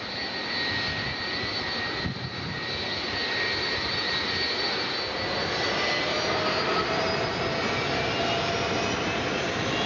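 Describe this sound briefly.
Korean Air Boeing 777's twin turbofan jet engines running at low taxi power, a steady rush with a high whine.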